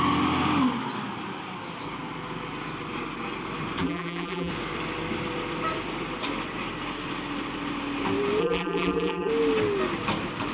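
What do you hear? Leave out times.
Garbage truck working.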